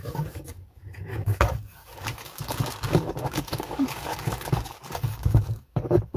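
Handling noise from craft supplies being moved about: irregular rustling with light clicks and knocks.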